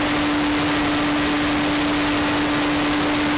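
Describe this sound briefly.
Radio-controlled model airplane's motor and propeller running steadily in flight, heard from on board: one steady droning tone, dipping slightly in pitch now and then, over loud rushing wind and vibration noise.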